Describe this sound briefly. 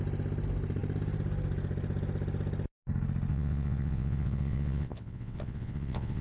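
Small tractor engine idling steadily.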